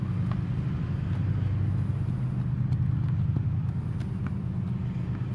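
A steady low mechanical hum, like an engine or machine running nearby, with a few faint light clicks over it, typical of footsteps on a paved path.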